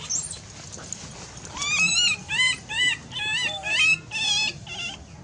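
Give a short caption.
Short, high-pitched animal squealing calls: a few scattered ones.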